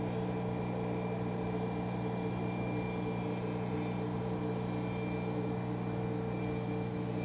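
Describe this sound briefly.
A steady machine hum made of several fixed tones, unchanging throughout.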